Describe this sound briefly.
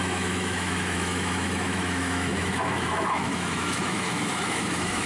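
Kubota B2910 compact tractor's three-cylinder diesel engine running steadily as the tractor drives.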